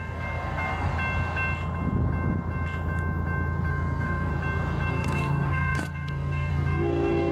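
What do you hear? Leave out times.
Florida East Coast Railway diesel locomotive approaching a grade crossing, its engine drone growing louder. It sounds its air horn in the grade-crossing pattern: two long blasts, a short one and a final long one. The crossing bell rings steadily underneath.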